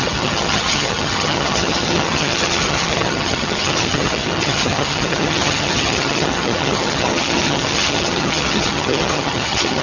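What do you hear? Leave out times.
Passenger train running at speed: a steady rush of wheel-on-rail noise, without any distinct clatter.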